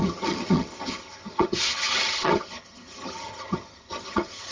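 Long thin wooden rolling pin rolling out a thin sheet of flatbread dough on a wooden board, in soft repeated rubbing strokes. A short hiss follows, then a sharp knock about two and a half seconds in.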